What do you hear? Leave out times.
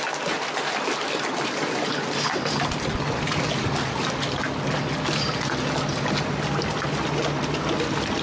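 Water lapping and splashing against a boat's hull, with many small splashes.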